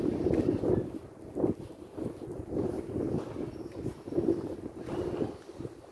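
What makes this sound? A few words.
wind noise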